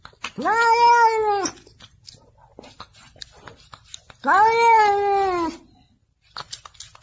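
A cat meowing twice, two long drawn-out meows about three seconds apart, each rising and then sliding down in pitch, with faint clicks between them.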